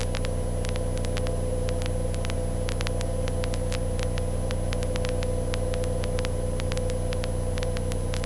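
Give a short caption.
Steady, faint drone of a Cessna 152's four-cylinder Lycoming engine and propeller in cruise flight, unchanging in pitch.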